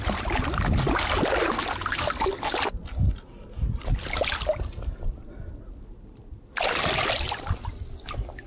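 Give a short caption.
Water splashing in two spells.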